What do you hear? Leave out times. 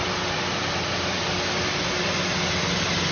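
Loram rail grinder train approaching and passing at walking pace.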